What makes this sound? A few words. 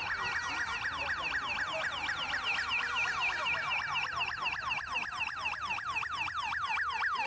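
siren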